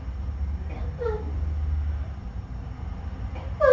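A cat meowing twice: a short falling meow about a second in and a louder one near the end.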